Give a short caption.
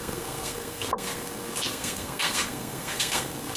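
A tortoiseshell cat moving about on newspaper, making scattered soft crinkles and taps.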